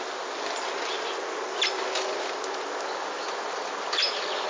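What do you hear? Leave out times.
Great tits at a feeder: faint short chirps over a steady outdoor hiss.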